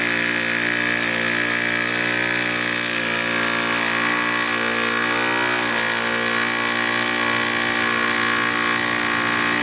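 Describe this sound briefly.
Miniature brass model steam engines running steadily at an even speed on steam from a small fired boiler, a constant mechanical whirr.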